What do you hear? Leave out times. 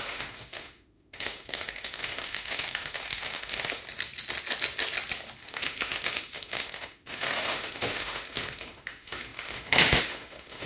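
Foil candy wrappers crinkling and crackling as they are handled and turned over in the fingers.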